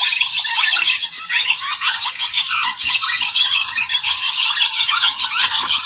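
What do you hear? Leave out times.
Dense chorus of swallows twittering: many short, high chirps overlapping without a break. This is the roosting chatter of swallows, the call used to lure a flock down to the net.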